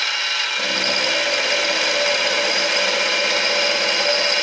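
Benchtop milling machine running, its end mill cutting a metal shaft, a steady machining noise with a lower hum coming in about a second in.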